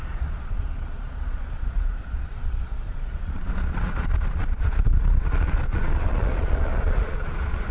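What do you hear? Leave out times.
Twin-engine business jet taking off and climbing away: steady jet engine noise with a high whine, over a heavy, gusting low rumble of wind on the microphone.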